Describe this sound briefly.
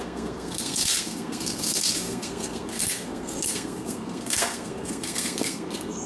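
Crisp fried pork rind (chicharrón) and carnitas being broken apart by hand into a glass bowl: irregular crackling snaps and crunches.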